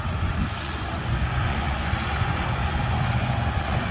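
Engine of a small tracked rice-hauling cart running steadily with a low hum as the cart drives along.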